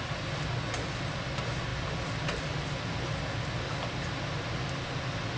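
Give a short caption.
A steady low hum under a hiss, with a few faint clicks.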